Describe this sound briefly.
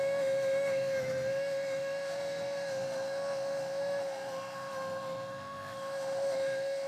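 Small electric motor of a bubble machine whining steadily at one constant pitch.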